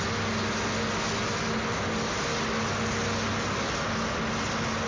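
Hitachi ZAXIS excavators' diesel engines running steadily as the machines dig and swing their buckets, a loud, unbroken mechanical hum with no sharp impacts.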